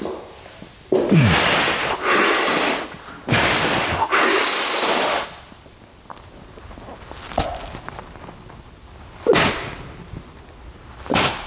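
A lifter breathing hard through a set of seated behind-the-neck barbell presses: several long forceful breaths, then three short sharp exhalations about two seconds apart, one with each rep, and a final long breath near the end.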